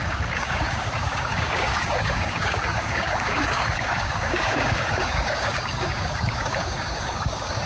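Dog swimming, its paddling stirring up soft splashing and lapping water, over a steady low rumble.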